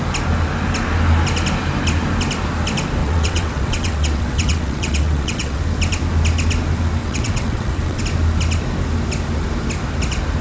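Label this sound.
chirping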